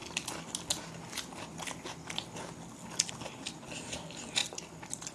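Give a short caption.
Two people eating chicken biryani by hand: chewing with irregular sharp clicks and smacks, and fingers working the rice on glass plates. A faint low steady hum runs underneath.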